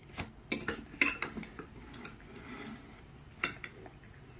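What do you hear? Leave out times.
Metal fork clinking and scraping against a ceramic bowl.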